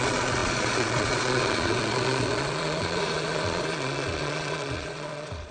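Electric mixer grinder running with a small stainless steel jar, dry-grinding roasted pigeon peas, dried red chillies, garlic and tamarind into a coarse powder. The motor and grinding noise is loud and steady and dies away near the end.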